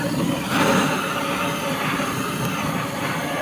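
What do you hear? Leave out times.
Handheld butane gas torch on a canister, its flame running steadily as it scorches the inside of a wooden beehive box to kill pest larvae and eggs.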